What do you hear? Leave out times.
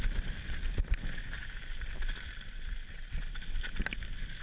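Mountain bike descending loose slate scree: tyres crunching and skidding over the stones and the bike rattling, with occasional sharp knocks and a low rumble.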